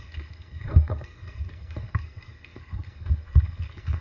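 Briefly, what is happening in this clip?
Footsteps on dry dirt picked up through a body-worn camera.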